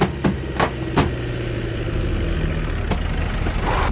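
Fingers tapping on a car's metal bonnet: four quick taps in the first second or so and one more near the end, over a vehicle engine's low, steady running that slowly grows louder.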